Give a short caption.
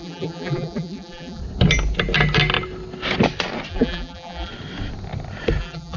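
Scattered metal clinks and knocks as an electric drum winch is handled and shifted into place on its mounting bolts on a boat deck, a few with a brief metallic ring.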